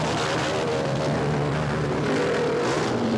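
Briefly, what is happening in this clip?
Dirt bike engines revving up and down continuously as several motocross bikes ride along a dirt track, their pitch rising and falling through the gears.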